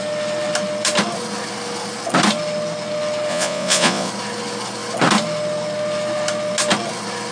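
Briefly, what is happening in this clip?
Sanyo MPT-C10 printer printing a graphics image pass by pass.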